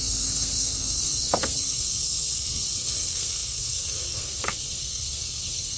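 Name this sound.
ratchet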